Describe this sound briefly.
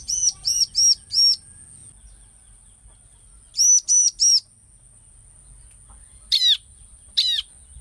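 Bar-winged prinia (ciblek) singing.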